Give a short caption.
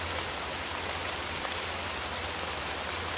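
Steady rain falling: an even hiss dotted with the fine ticks of single drops.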